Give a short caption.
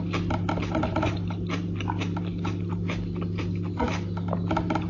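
Close-up chewing and crunching of salad vegetables, coming in bursts with quieter pauses between, over a steady low hum.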